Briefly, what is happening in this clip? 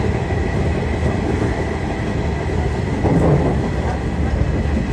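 813 series electric train running, heard from inside the front car behind the cab.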